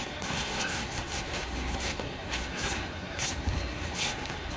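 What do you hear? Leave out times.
Magic: The Gathering trading cards being handled and flipped through by hand, soft irregular rubs and flicks of card against card.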